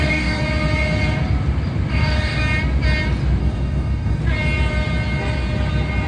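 Train horn sounding in a series of blasts from a departing passenger train: a long blast that stops about a second in, a short toot, a very brief toot, then another long blast from about halfway on. Under it runs a steady low rumble.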